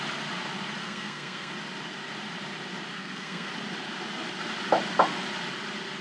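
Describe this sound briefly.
Cuisinart food processor motor running steadily as it purées roasted cauliflower and cannellini beans with broth.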